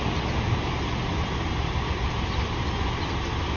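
Steady outdoor street noise: a low, uneven rumble with hiss, and no distinct events.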